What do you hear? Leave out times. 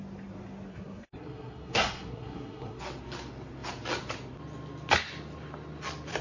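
Kitchen prep noises: scattered knocks and taps of a knife and a raw flatfish being handled on a plastic cutting board.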